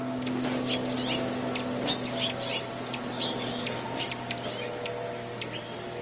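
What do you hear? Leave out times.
Hummingbirds chipping and squeaking at feeders.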